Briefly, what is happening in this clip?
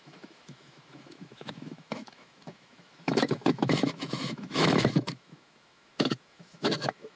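Close handling and rustling noises near the microphone.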